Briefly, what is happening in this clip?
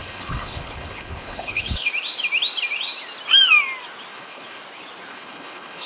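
Several wild birds calling and singing.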